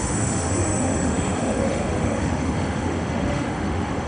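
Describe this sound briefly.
Intermodal freight train of container and swap-body wagons rolling past with a steady rumble of wheels on rail.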